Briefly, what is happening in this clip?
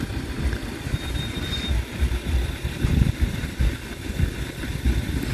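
Wind buffeting the microphone, an uneven low rumble that rises and falls in gusts.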